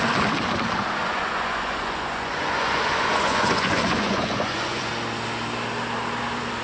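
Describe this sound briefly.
CSX freight train approaching, its lead diesel locomotive's engine running as a steady low rumble under a wash of rail and wheel noise.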